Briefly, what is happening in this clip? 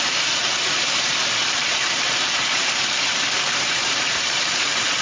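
Marinated pork loin steaks sizzling steadily in hot oil in a frying pan as the fat renders.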